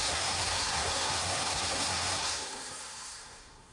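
Starter motor cranking the engine under load, a steady fast churning that fades away over the last second or so. The battery sags to about 11.1 volts while it cranks, and over 2 volts are lost through the wiring before reaching the starter.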